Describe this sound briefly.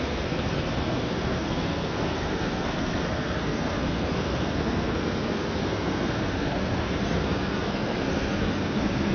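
Steady rushing of a waterfall and fast-flowing river water.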